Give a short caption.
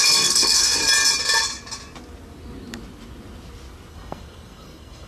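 Shrine bell (suzu) jangling as its rope is shaken.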